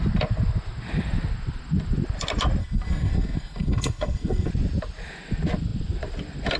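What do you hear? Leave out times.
Two wrenches working a carburetor fuel line fitting loose: a scattering of sharp metallic clicks and clinks over a low rumble.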